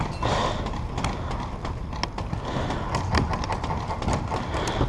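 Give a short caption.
Scattered sharp clicks and hollow knocks at an uneven pace.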